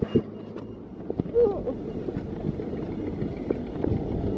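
Street background noise of passing car traffic, with a few sharp knocks and a brief faint voice about one and a half seconds in.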